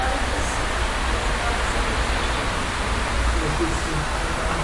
rudolstadt, station, ICE passing
At the station. The sound of an Intercity Train passing by. Unfortunately for the citizen of Rudolstadt the Intercity Trains don stop here but only drive thru the station..
soundmap d - topographic field recordings and social ambiences